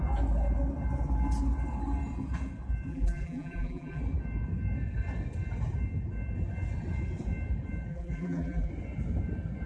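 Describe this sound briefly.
BNSF freight train passing over a road crossing.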